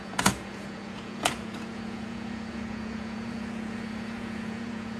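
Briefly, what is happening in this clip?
A handful of sharp plastic clicks and knocks as an OXX Coffeeboxx single-cup coffee maker is handled, its K-cup holder opened and a pod set in place, over a steady low hum.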